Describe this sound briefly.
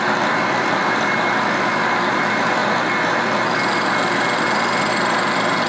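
Milling machine running steadily under power, its cutter taking a pass on a scope ring mount: a constant mechanical noise with a steady whine.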